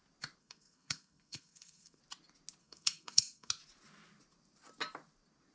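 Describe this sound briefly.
Hand work spreading epoxy glue with a plastic spatula onto knife-handle liners and a wooden scale: intermittent scraping and scratching, with clicks and light knocks as the pieces are pressed together and set down on the wooden workbench.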